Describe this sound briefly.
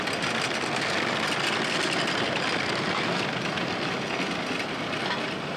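Emergency vehicles' diesel engines idling and running, with voices in the background; the sound shifts at several cuts.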